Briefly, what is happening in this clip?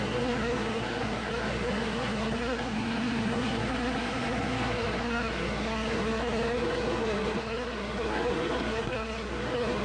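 Ski boat's engine running steadily at towing speed, a constant hum over the rushing wash of the wake and spray.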